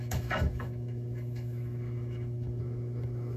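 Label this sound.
hum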